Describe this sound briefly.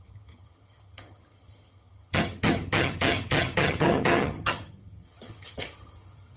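Hammer tapping plastic wall plugs into drilled holes in a wall.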